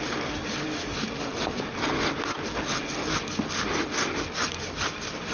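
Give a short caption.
The microphone rubbing and brushing against a horse's mane and coat.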